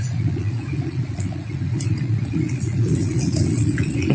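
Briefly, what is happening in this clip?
Diesel locomotive approaching slowly in the distance: a low engine drone that grows gradually louder, with scattered faint sharp clicks.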